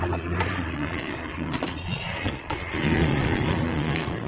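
A steady low engine hum from an unseen running vehicle, with a few light knocks and rattles as the timing belt cover is worked loose.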